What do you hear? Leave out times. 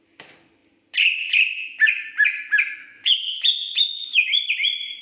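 Caged cucak ijo (greater green leafbird) singing.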